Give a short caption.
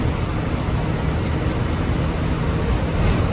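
Moving bus heard from inside, with steady engine and road rumble.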